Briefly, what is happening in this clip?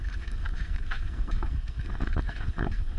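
Boots walking on thin new lake ice, with scattered sharp knocks over a steady low rumble of wind on the microphone.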